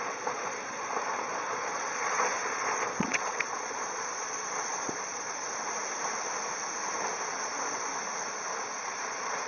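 Geyser fountain's tall water jet: a steady hissing rush of spray and falling water, swelling briefly about two and a half seconds in, with a couple of faint clicks near the middle.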